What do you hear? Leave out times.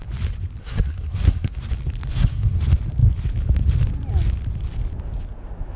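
Wind buffeting the microphone in a low, uneven rumble, mixed with footsteps and rustling on wet grass.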